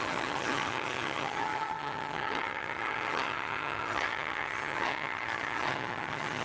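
Ice-arena noise during a ringette game: a steady hubbub of crowd and rink sound with scattered sharp knocks.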